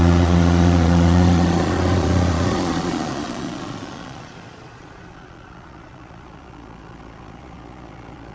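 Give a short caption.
Isuzu 6WF1 inline-six diesel engine on a test stand, idling.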